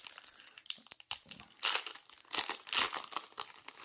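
Foil wrapper of a Yu-Gi-Oh booster pack being torn open and crinkled by hand, in a run of irregular crinkling bursts, loudest about two and three seconds in.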